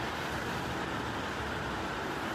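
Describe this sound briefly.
Steady city road traffic: cars and buses passing on a boulevard, an even wash of noise with a faint steady hum underneath.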